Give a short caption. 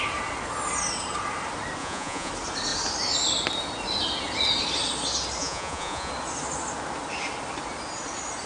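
Outdoor ambience: scattered bird chirps and calls over a steady background hiss.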